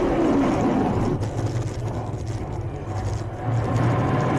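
Car crash aftermath heard from inside the crashed car as it slides off the road into snow behind a shattered windshield: loud rumbling and scraping noise, with a falling tone in the first second.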